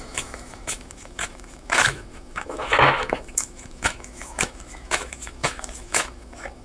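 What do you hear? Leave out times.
Tarot cards being drawn from the deck and laid down one at a time: a quiet, irregular run of light clicks and taps.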